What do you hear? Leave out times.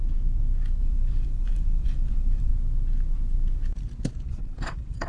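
A small LEGO Technic telehandler model being handled: faint plastic clicks as its boom is worked.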